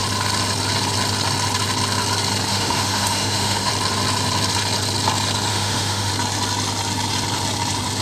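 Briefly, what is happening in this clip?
Aquarium pump running with a steady low hum under a continuous hiss of moving water and bubbles.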